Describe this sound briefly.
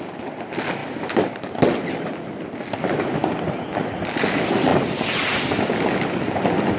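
New Year's Eve fireworks: a continuous, irregular barrage of firecracker bangs and rocket bursts.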